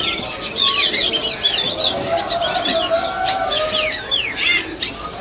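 Many caged small songbirds chirping at once: rapid, short, downward-sweeping chirps overlapping one another.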